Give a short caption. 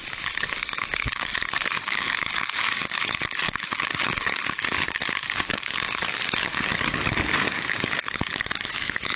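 Waterfall spray pelting a GoPro HD Hero2's waterproof housing at close range: a dense, loud crackling patter of water drops on the case.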